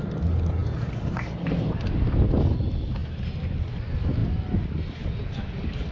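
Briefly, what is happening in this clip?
Wind buffeting the microphone, a heavy low rumble that rises and falls, with faint voices now and then.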